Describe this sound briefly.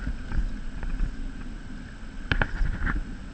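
Strong wind buffeting a head-mounted camera's microphone, a steady low rumble.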